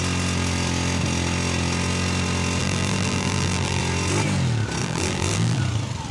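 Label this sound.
motorcycle engine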